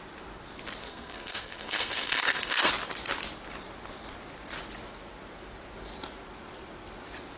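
A trading-card booster pack's plastic wrapper crinkling and tearing as it is opened by hand, in a burst lasting about two and a half seconds, followed by a few faint rustles as the cards are handled.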